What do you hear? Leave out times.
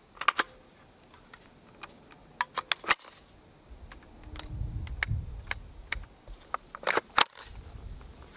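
Scattered clicks and clacks of an H&K SL8-1 rifle being handled, its polymer and metal parts knocking together, singly and in short clusters.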